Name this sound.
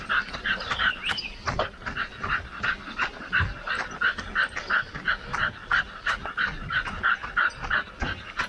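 dog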